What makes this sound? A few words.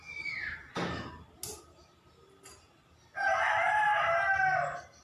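rooster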